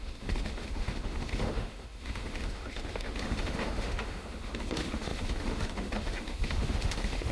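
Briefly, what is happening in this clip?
Mountain bike riding fast down a rooty, rocky dirt trail: tyres rolling over roots and stones, with clicks and rattles from the bike and heavy wind rumble on the camera microphone.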